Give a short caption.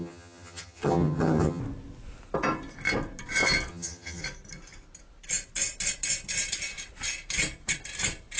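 Steel parts of a hydraulic bottle-jack shop press clinking and knocking as it is assembled by hand, the jack being set in the frame and its nuts tightened. Scattered metallic knocks.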